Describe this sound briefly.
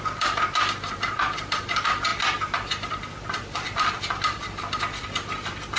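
Thin embossed metal heat shield crinkling and clicking as it is handled and pressed into place on a finned aluminium transmission oil pan.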